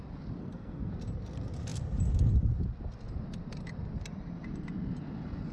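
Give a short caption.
Metal climbing gear clinking and jangling.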